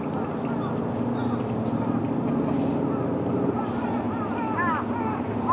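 Great cormorant colony: low, rough croaking calls. About four to five seconds in, a bird's short rising-and-falling calls join, several a second.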